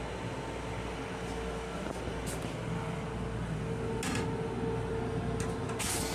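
Steady rumble and hum of a Long Island Rail Road M7 electric railcar, heard inside its restroom. A few short clicks and knocks come through, the loudest about five and a half seconds in as the push-to-flush button is pressed.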